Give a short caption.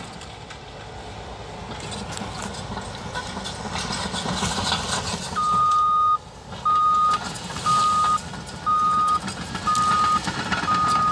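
Caterpillar crawler bulldozer's diesel engine running, with its reverse alarm beeping.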